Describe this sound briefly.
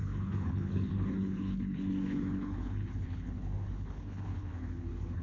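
A steady low engine hum that swells and eases a little without stopping.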